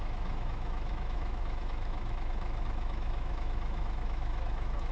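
Scania truck's diesel engine idling steadily, a constant low hum heard from inside the cab.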